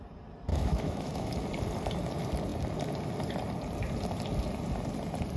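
Cubes of bear meat deep-frying in hot rendered bear fat in a small pot: a dense, steady sizzle with many sharp little pops, starting suddenly about half a second in.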